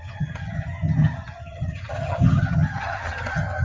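A rooster crowing, the longest call held through the second half, with dull low thuds underneath.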